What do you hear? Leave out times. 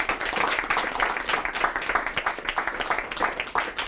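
Applause from a small audience.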